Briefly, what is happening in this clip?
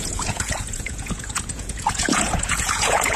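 Water splashing and sloshing in irregular bursts as a hooked catfish thrashes at the surface of a shallow pond.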